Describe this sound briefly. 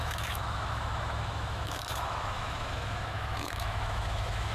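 A steady low rumble, with about five short sharp clicks and scrapes spread through it as a knife cuts fillets from a hanging, skinned catfish.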